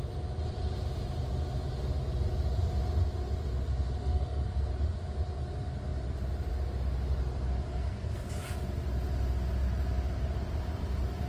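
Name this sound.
freight train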